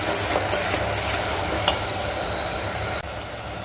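Chopped onions and ginger-garlic paste sizzling in oil in a clay pot, with a wooden spatula stirring and scraping against the clay in a few sharp clicks; the stirring stops and the sizzle quietens near the end. A low steady hum runs underneath.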